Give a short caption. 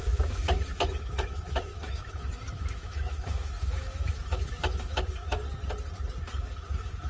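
Bosch WOI705B0IN top-load washing machine in its wash cycle, churning towels in water: steady sloshing and splashing over a low rumble.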